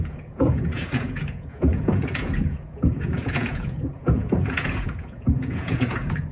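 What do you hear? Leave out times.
Panasonic top-loading washing machine agitating a wet load.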